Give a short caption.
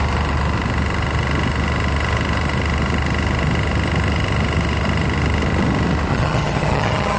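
Old 6 kW diesel generator engine running steadily while it powers a stick welder.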